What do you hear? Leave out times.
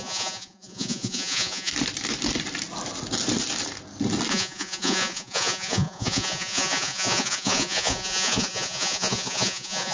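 Black plastic wrapping film crinkling and tearing as hands pull it off a taped cardboard parcel, an irregular run of crackles and rustles throughout.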